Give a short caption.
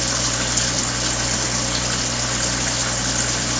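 Aquarium water pump running steadily: a constant low hum under an even hiss of moving water.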